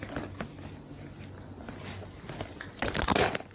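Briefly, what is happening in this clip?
A handheld whiteboard eraser rubbing across a whiteboard in short scrubbing strokes with light taps.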